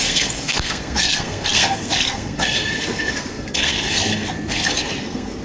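A cow milked by hand: rhythmic squirts of milk hissing into a small metal can, two or three a second, with one sharp click about half a second in.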